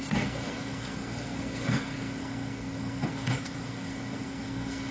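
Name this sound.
dough handling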